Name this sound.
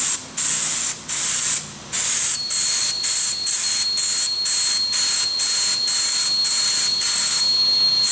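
spray gun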